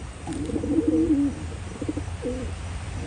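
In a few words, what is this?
chicken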